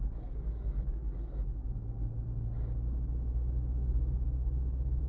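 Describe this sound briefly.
Steady low engine and road rumble heard from inside a moving car.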